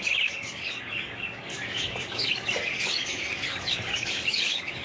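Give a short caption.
Budgerigars chattering and chirping continuously, many birds at once, with a dense stream of short overlapping warbles and chirps.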